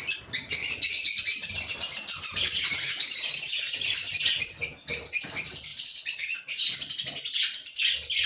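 A flock of budgerigars chattering and warbling, a dense stream of rapid high chirps with a few short breaks.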